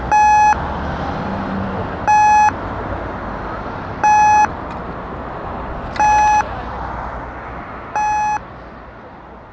København, Denmark - Red light
Near a big road, a red light indicates to pedestrians they can cross. It's a typical sound of Copenhagen.
14 April 2019, 19:00